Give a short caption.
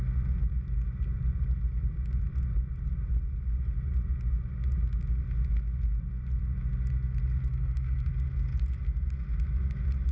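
A vehicle driving on a gravel dirt road, with a strong steady rumble of engine and tyres and scattered light ticks.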